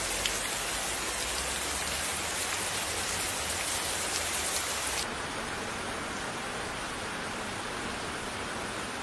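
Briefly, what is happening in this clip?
Steady rain falling.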